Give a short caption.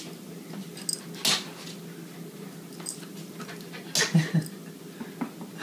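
A Lhasa apso making short, sharp sounds while playing for a sock held above it, five or six in all.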